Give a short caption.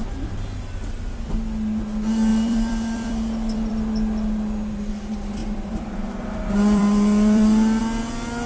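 Rotary-engined race car heard from inside the cabin, running at full throttle.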